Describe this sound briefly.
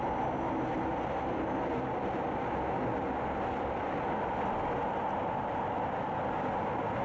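Keihan 800 series train running steadily through the Tozai Line subway tunnel, its wheels on the rails making an even running noise.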